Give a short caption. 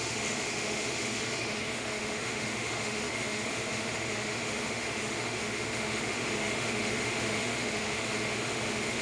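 Band sawmill running, its blade cutting lengthwise through a large trembesi (rain tree) log: a steady, loud machine drone with a constant hum.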